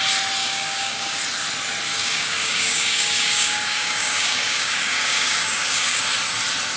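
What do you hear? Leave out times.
Small gas turbine of a 50 kg scale EC135 model helicopter running on the ground, a steady whining hiss with its rotor turning.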